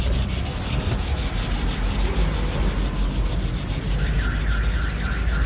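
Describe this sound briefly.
Sandpaper rubbing back and forth by hand over the painted surface of an aluminum wheel rim, kept wet with water: steady, quick scrubbing strokes.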